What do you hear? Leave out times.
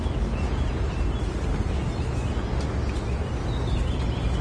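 Small birds chirping now and then over a steady, faint rushing background, the kind of distant flowing-water or wind noise heard along a wooded riverside path.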